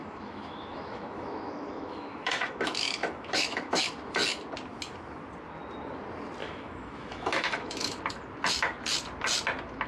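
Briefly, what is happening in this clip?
Hand ratchet clicking in four bouts of quick clicks as it is worked back and forth, loosening the camshaft bearing cover bolts on a Honda VFR800 VTEC engine a little at a time while the valve spring pressure is relieved.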